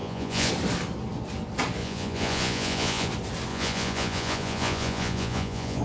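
Irregular short bursts of scratchy, rustling noise coming and going, with no steady tone.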